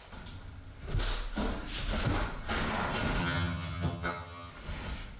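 Freestanding electric range being pushed back into its gap to sit flush with the countertop: a series of scrapes and knocks, about once a second, as the metal cabinet slides and bumps into place.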